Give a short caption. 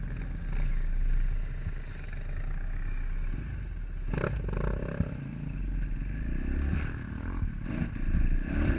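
Enduro dirt bike engine heard close up from the rider's own bike while riding a rough forest trail, its level rising and falling with the throttle.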